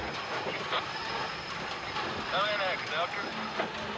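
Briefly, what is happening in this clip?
Norfolk & Western class J 4-8-4 steam locomotive 611 running at speed, heard mostly as loud steam hissing and exhaust noise.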